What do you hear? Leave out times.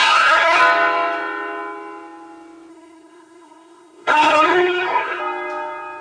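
Church tower bells rung in a solemn concerto: about ten single strokes on bells of different pitches, unevenly spaced as a tune, each ringing on and slowly fading.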